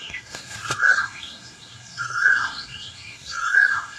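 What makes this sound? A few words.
bird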